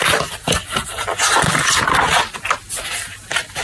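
Pages of a picture book being turned by hand: faint paper rustling with soft scattered clicks, briefly louder about two seconds in.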